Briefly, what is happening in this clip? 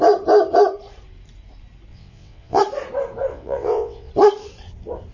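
Dog barking repeatedly and loudly.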